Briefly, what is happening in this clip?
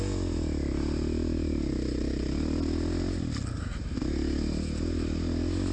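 KTM dirt bike engine running under way, its revs rising and falling constantly as the bike is ridden over a rough, rutted trail.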